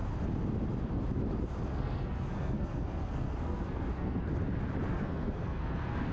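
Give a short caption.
Steady road noise of a car driving at speed, with wind rushing over the microphone.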